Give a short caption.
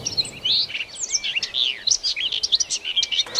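Several birds chirping and singing at once, a dense run of quick, overlapping chirps over a faint background hiss.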